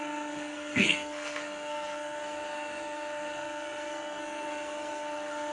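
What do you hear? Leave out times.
Steady, faint machine hum, a few even tones held level, from the areca-leaf plate-pressing machinery running in the workshop.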